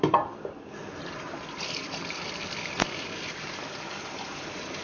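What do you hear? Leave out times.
Cooking water being drained off a pot of boiled potatoes into a sink.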